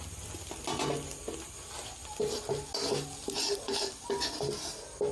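Metal spoon scraping ghee-roasted grated carrot out of a pan and knocking against a steel plate: a run of irregular clinks and scrapes, busiest from about halfway in, over a low steady hum.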